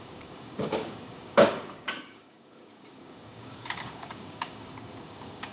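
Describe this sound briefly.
Knocks and clicks of a Simplex horn strobe's hard plastic housing being handled and fitted to its ceiling mount.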